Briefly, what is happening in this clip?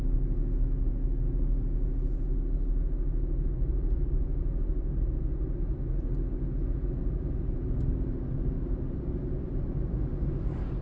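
A car driving at steady speed: constant low engine and road rumble, with a faint engine hum that fades in and out.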